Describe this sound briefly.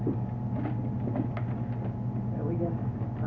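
Steady electric hum of the simulated spacesuit backpack's air fans, with scattered clicks and knocks as the plastic air hoses and helmet fittings are handled and attached.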